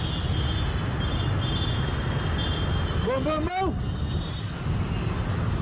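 Steady low rumble of road traffic at a busy intersection, with a faint high whine coming and going. About three seconds in, a person's voice calls out once, briefly.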